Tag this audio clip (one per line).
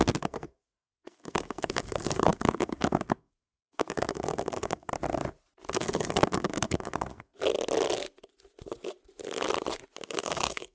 Foley
hairbrush
hygiene
morning-routine
onesoundperday2018